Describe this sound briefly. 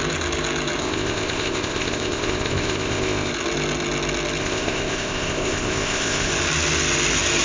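Tomix N-scale Shinkansen 0 series model train, fitted with a DH10C motor decoder, running around a loop of track.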